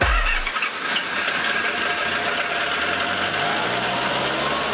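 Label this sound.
skid-steer engine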